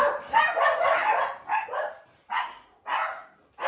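A dog barking: a quick run of barks, then single barks about every half second.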